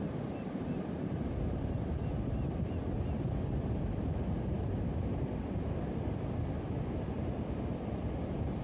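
Ocean surf breaking offshore and washing up the flat sand in a steady rush of water, with a low rumble of wind on the microphone.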